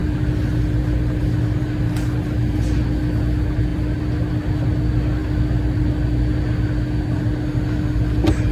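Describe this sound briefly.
Steady low hum with a constant pitched tone, unchanging throughout.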